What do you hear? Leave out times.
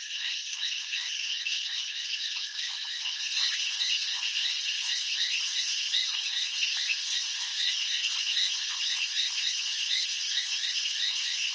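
Night chorus of frogs and insects: a dense, steady mass of rapid high chirping and trilling over a constant high tone.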